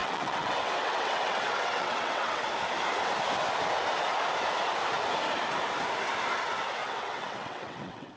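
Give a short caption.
Freight wagons loaded with concrete sleepers rolling past on the track, a loud, steady noise of steel wheels on rails.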